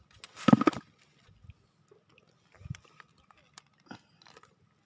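Close crackling and rustling of a nylon gill net and a wet fish being worked free by hand, with a louder burst about a second in and smaller ones near three and four seconds.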